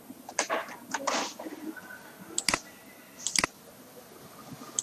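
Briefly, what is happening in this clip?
Computer keyboard typing and mouse clicks, in irregular single clicks and short quick runs, with occasional high chirps in the background.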